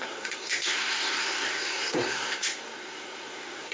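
Butane torch flame, started with a few sharp clicks and hissing steadily for about a second, with a sharp pop about two seconds in as the heated lead glyoximate powder goes off, leaving a black scorch.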